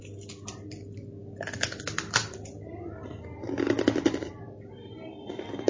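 Hard, crunchy chakli (fried spiral snack) being snapped apart by hand and bitten close to the microphone. A few crisp cracks come about one and a half seconds in, a dense run of crunching around four seconds, and a sharp snap near the end.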